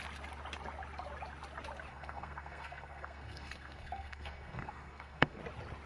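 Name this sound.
minnow trap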